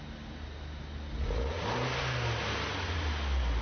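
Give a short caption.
2012 MINI Roadster (R59) engine revved over and over through its tuned exhaust, the pitch rising and falling with each blip.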